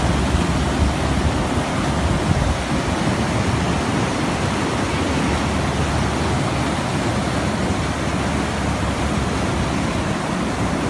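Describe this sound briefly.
Muddy floodwater rushing down a wadi in spate.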